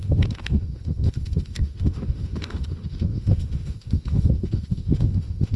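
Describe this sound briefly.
Hand trowel digging into mulched garden soil as seedlings are planted: an irregular run of soft thuds, scrapes and rustles, with a few sharper clicks.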